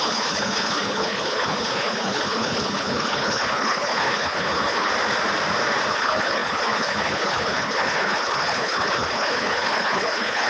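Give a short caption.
Textile machinery in a powerloom shed running steadily, with a sectional warping drum turning.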